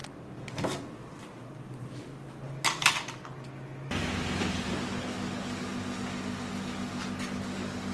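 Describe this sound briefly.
A faint low hum with a few knocks.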